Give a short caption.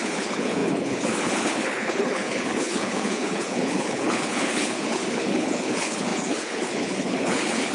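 Automatic multihead weigher running on a chicken-parts packing line: a dense, continuous metallic clatter as its stainless steel hopper gates open and shut.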